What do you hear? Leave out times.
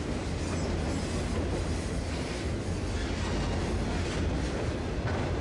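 Freight train of multilevel autorack cars rolling past close by: a steady, loud rumble and clatter of steel wheels on the rails.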